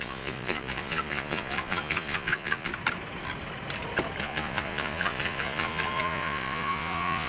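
Steel spoon beating eggs with spices in a stainless steel bowl: rapid clinking of spoon against bowl, about five or six strikes a second, which stops about five and a half seconds in.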